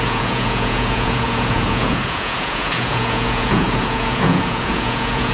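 A steady engine-like hum under an even hiss, with a few brief knocks and scrapes about two and a half, four and nearly four and a half seconds in as a hog carcass is hoisted off a wooden flatbed trailer.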